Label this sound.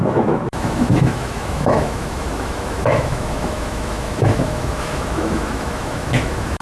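food chopper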